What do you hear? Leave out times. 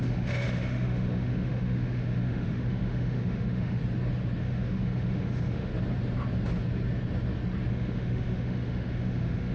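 Steady low rumble and hum inside a Metra commuter train coach as the train rolls slowly along.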